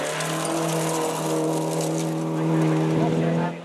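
Classic Alfa Romeo Giulia rally car's engine held at high revs as it passes on a gravel stage, with a steady, nearly level note over the hiss of tyres on gravel. The note ends abruptly near the end.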